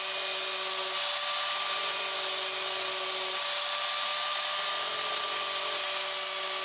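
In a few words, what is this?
angle grinder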